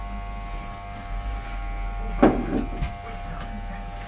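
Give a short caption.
Electric hair clippers buzzing steadily as they shave a man's head close around the ear.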